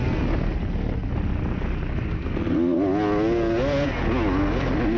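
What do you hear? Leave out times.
250cc motocross bike engine being raced, the revs climbing and dropping again and again as the rider throttles on and off through corners and jumps.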